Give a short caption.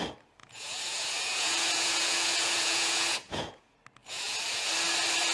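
Ryobi cordless drill with a small bit running in short bursts, drilling into the aluminium of a sheared, threaded mirror mount on a brake fluid reservoir.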